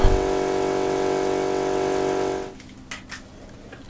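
A steady machine hum with several pitched tones over a hiss cuts off abruptly about two-thirds of the way through. A few faint clicks follow in the quieter stretch.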